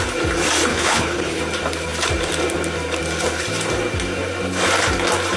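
Groceries being unpacked onto a counter: a few brief rustles of a shopping bag and light knocks as boxes and an egg carton are set down, the longest rustle near the end, over a faint steady hum.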